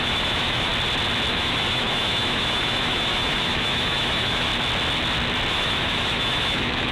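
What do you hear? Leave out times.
Loud, steady rushing hiss with a thin high whine throughout, from the FPV model plane's onboard audio in flight.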